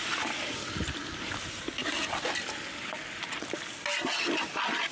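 Chicken pieces frying in oil with onion-tomato masala in a large aluminium pot, sizzling as a metal ladle stirs and scrapes through them, with a cluster of louder scrapes and knocks against the pot about four seconds in.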